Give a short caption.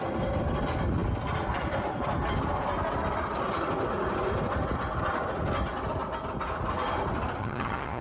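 Magnum XL-200 steel hyper coaster train running along its track, a heavy rumble with a steady rattling clatter that swells and eases as it passes.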